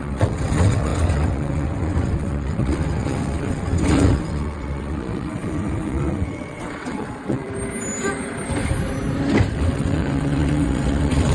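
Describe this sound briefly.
Automated side-loader garbage truck at work: the diesel engine runs steadily under the hydraulic arm as it lifts and empties a trash cart, with several sharp knocks from the cart and arm.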